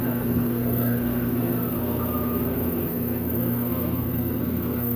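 Steady machine hum at a constant pitch.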